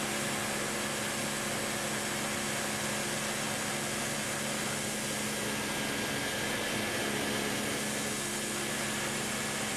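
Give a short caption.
Dremel rotary tool spinning at high speed while its bit cuts a groove in MDF: a steady whine with a hiss over it.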